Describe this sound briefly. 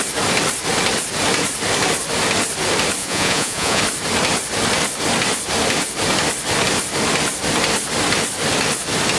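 KBA sheetfed offset printing press running at speed.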